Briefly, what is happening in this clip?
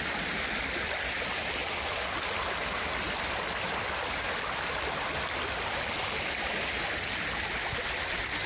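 Shallow, muddy stream flowing steadily over a gravel bed.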